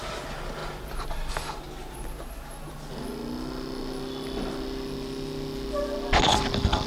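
Small DC motor starting up about two and a half seconds in, its whine rising briefly and then holding steady as it runs off a homemade lead-acid cell, drawing current to discharge the freshly formed cell. Two sharp clicks from handling the connecting wires near the end are the loudest sounds.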